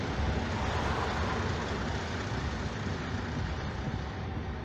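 A heritage passenger train's last coach rolling past and away on the rails, its wheel rumble fading as it recedes.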